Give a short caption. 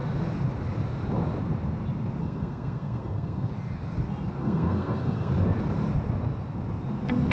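Ride-along road noise from a Kymco SZ150 scooter creeping through congested motorcycle traffic: a steady low rumble of its engine and the surrounding motorbikes and cars that swells and eases.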